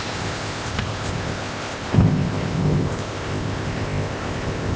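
Steady rain falling, an even hiss, with a louder low rumble that swells about two seconds in and lasts around a second.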